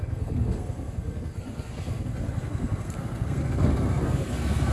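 Motorcycle engine running as the bike rides along, with steady low road and wind rumble, a little louder near the end.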